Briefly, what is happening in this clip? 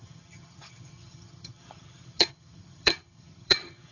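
Cross-peen hammer striking copper wire on an anvil to draw a taper.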